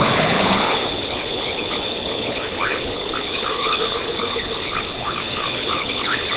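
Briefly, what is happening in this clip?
Wild ambience with no voices: a steady high-pitched insect drone under many short, repeated chirping calls from small animals.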